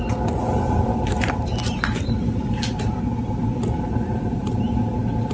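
12 V diesel air heater in its start-up sequence, before combustion has caught: the blower fan hums steadily while the fuel dosing pump ticks sharply about once a second.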